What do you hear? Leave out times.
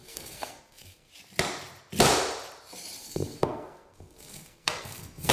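Claw hammer striking a tapping block against the edge of a luxury vinyl plank to lock its click joint. A handful of sharp knocks, each ringing briefly, with lighter taps between.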